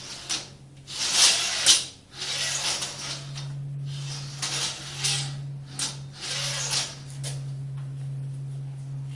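An ultrasonic pipe-thickness measuring rig at work, giving a series of short hissing bursts. A steady low machine hum comes in about two and a half seconds in and runs on under them.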